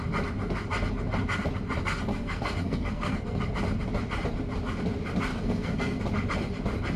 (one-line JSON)
{"title": "Grodzisk Wlkp, Kolejowa, Grodzisk Wielkopolski, Polska - Ol49-59 steam train.", "date": "2019-12-29 17:30:00", "description": "Ol49-59 steam train from Grodzisk Wielkopolski to Wolsztyn leaving the platform.", "latitude": "52.23", "longitude": "16.36", "altitude": "86", "timezone": "Europe/Warsaw"}